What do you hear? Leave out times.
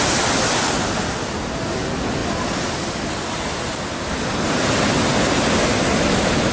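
Strong wind blowing over a rough sea.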